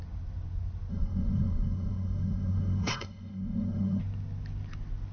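A single shot from a .22 Air Venturi Avenger PCP air rifle with a shrouded barrel: one sharp crack about two and a half seconds in, over a steady low hum.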